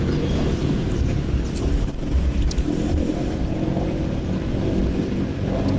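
Distant motor vehicle engine running: a low, steady rumble.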